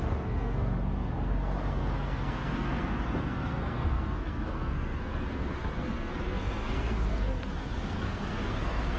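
City street traffic: car engines and tyres running past, a steady rumble heaviest in the low end.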